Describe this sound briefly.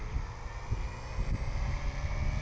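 Align T-Rex 250 electric flybarless RC helicopter spooling up.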